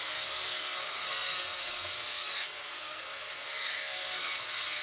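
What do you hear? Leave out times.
Handheld electric grinder with a cutting disc cutting through the fuel sending unit's pump hanger, a steady harsh grinding.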